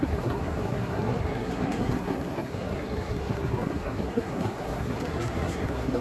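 Metre-gauge toy-train coach running along the track: a steady rumble and rattle of wheels on rails, with a few faint clicks.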